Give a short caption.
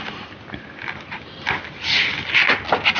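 A hand turning a page of a picture book: soft paper rustling with a few sharp flicks and taps as the page is lifted and laid over.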